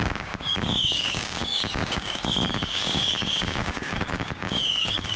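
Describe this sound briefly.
A 200-shot Super Saturn missile battery firing rapid volleys of small bottle rockets. Short high whistles follow one another over a continuous crackle of pops and bangs.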